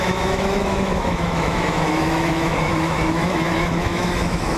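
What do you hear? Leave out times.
Two-stroke racing kart engine heard onboard.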